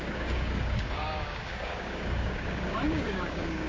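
Low, steady rumble of a parked safari vehicle's engine idling, with faint voices murmuring twice.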